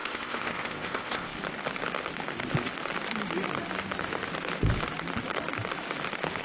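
Steady rain falling, a dense patter of small drop ticks, with one dull low thump about four and a half seconds in.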